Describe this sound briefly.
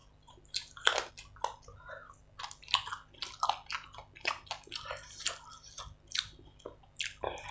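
Close-miked chewing and biting of a person eating stir-fried instant noodles and grilled chicken.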